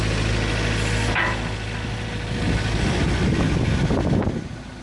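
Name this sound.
excavator engine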